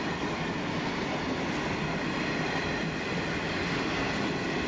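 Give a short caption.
Grain train's steel-wheeled hopper wagons rolling past at speed: a loud, steady rumble and clatter of wheels on rail, with a high-pitched squeal from the wheels running through it.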